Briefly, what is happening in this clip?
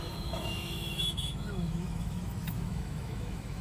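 Steady low rumble of a car driving slowly, heard from inside the cabin, with faint voices in the background.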